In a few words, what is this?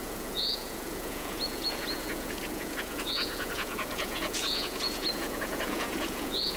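bird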